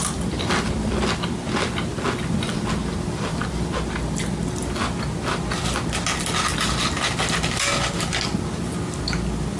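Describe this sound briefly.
A person biting and chewing Pringles potato crisps, a few sharp crunches standing out among quieter chewing.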